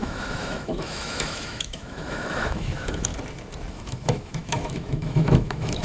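Computer power cables being pulled and worked under the plastic fan frames of a mining rig: light rustling and scraping with scattered small clicks and knocks.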